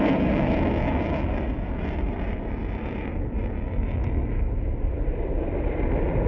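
Jet noise from a Boeing F/A-18 Super Hornet's twin turbofan engines as it flies its display overhead: a continuous rushing roar that is loudest at first, eases a little in the middle and builds again near the end.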